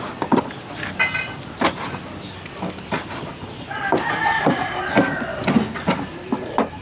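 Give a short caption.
Kitchen knife chopping boiled offal on a cutting board.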